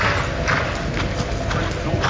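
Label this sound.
horse hooves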